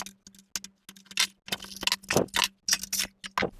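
Light, irregular metallic clicks and ticks of a pliers wrench and antenna parts being handled while a fitting is unbolted, with one sharper click about a second in and a quick cluster near the middle.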